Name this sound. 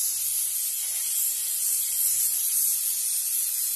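steam cleaner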